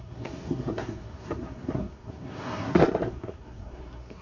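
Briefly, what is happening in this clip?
Rustling and scuffing of a padded sleeping pad's fabric as it is folded and rolled up by hand.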